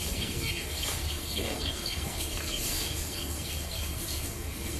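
Small birds chirping faintly, a quick run of short repeated notes, over a steady low rumble.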